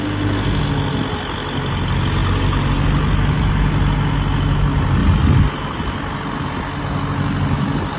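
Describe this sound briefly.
Kubota M6040SU tractor's diesel engine running steadily at a distance while cultivating a flooded rice paddy, its note rising and falling slightly as it works.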